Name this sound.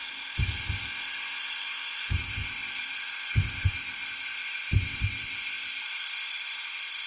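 hair clippers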